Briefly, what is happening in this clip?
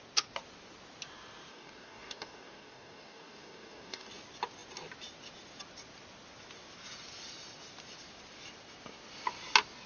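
Scattered clicks and knocks of a shellac 78 rpm record and turntable being handled: the tonearm lifted to its rest and the disc taken off the platter, turned over and set back down.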